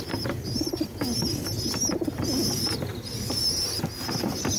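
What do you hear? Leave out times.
Pigeons cooing in repeated low phrases, with small birds chirping high and fast over them.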